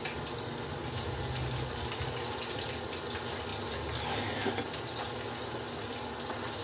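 Battered chicken pieces deep-frying in a pot of hot oil: a steady sizzle with fine crackles. A low hum runs underneath.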